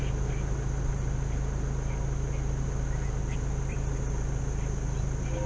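Steady high-pitched drone of insects, over a low steady hum, with a few faint chirps scattered through.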